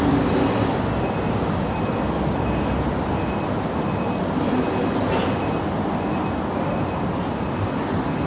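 Steady low background rumble like distant traffic, with a faint high tone pulsing on and off.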